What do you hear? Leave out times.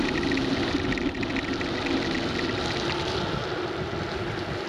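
Bicycle tyres rolling fast on a wet road, with a steady rush of wind.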